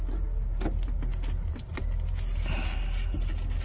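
Light scraping, rustling and a few small clicks as the cut-out sheet-metal floor panel over the fuel pump is pried up and lifted free by hand, over a steady low rumble.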